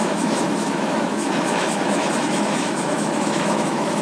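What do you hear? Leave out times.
Soft graphite sketch pencil scratching across drawing paper in a continuous run of short shading strokes.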